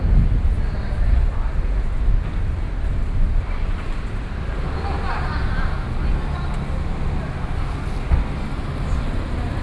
Zhongyuan St., Zhongshan Dist. - walking in the Street
walking in the Zhongyuan St., Traffic Sound, from Minquan E. Rd. to Nong'an St., Binaural recordings, Zoom H4n+ Soundman OKM II